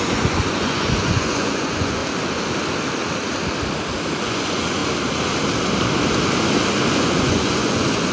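Sea surf washing on the shore, a steady rushing noise.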